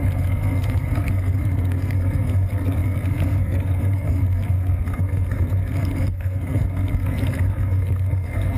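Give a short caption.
Loud, steady low rumble of wind and road vibration picked up by a GoPro camera mounted on a bicycle's seat post as the bike rides over wet city streets.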